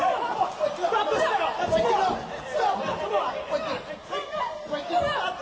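Several women's voices shouting and yelling over one another in a scuffle, a jumble of high overlapping cries with no clear words.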